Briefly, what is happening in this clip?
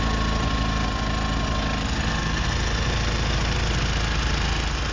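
Denyo GE-550 portable generator's small Robin engine running steadily under a light load.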